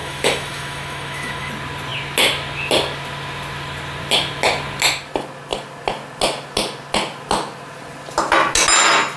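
Fork tines jabbing holes into yeast dough on a metal baking sheet, each jab ending in a sharp clink of metal on the tray, about a dozen in all and quickening to some three a second midway; a short clatter near the end.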